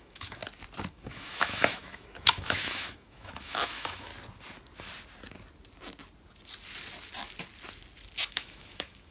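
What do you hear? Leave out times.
Plastic bubble wrap crinkling and rustling as a wrapped package is handled and pulled out of a cardboard box.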